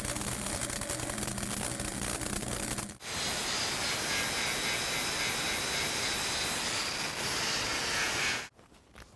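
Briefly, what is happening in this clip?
Stick welding arc crackling steadily with a low hum.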